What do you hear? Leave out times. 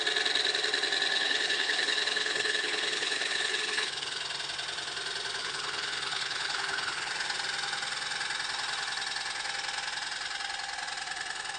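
Turning gouge cutting ambrosia maple on a spinning wood lathe.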